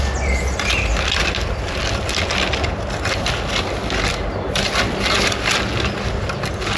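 Steel tines of a long-handled three-tined garden cultivator scraping and crunching through dry, crumbly soil in repeated short strokes, a few a second.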